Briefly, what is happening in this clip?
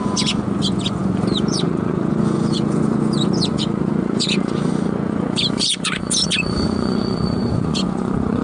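Eurasian tree sparrows chirping in short, scattered calls, over a steady murmur of background voices.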